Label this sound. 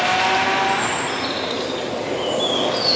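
ambient noise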